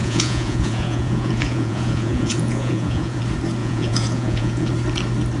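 Close-up chewing and mouth sounds of someone eating, with a few faint clicks, over a steady low hum.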